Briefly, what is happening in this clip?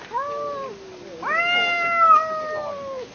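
Two cats yowling at each other in a territorial standoff.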